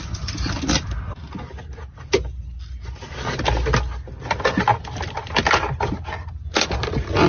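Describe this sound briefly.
Car floor carpet and its foam underlay being pulled and handled by hand: irregular rustling and scraping, with scattered sharp clicks and knocks.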